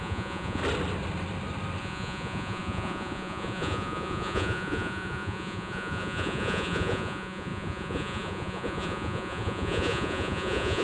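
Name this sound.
excavator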